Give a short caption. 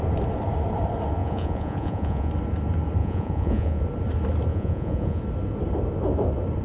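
Cabin noise inside an E5 series Shinkansen as it pulls out and gets under way.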